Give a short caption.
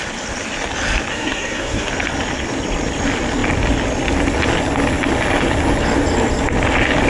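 Mountain bike rolling fast over a dirt and gravel road: a steady rush of tyre noise, bike rattle and wind on the microphone. It grows louder as the bike picks up speed.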